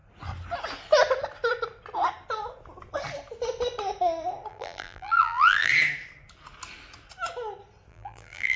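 A toddler laughing and giggling in short bursts as a man nuzzles her neck, with a long high-pitched squeal of laughter about five and a half seconds in.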